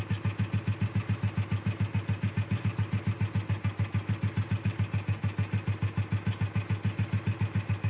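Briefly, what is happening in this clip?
Royal Enfield Bullet 350's single-cylinder four-stroke engine idling with a steady, even beat, while the oil flow to its rockers is checked.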